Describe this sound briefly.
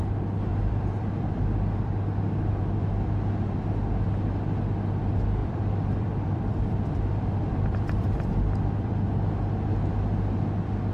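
Steady cabin noise of a car driving on a highway: engine and tyre drone with a constant low hum.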